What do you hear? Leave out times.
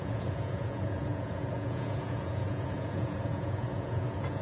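Steady low mechanical hum with a faint hiss, unchanging throughout.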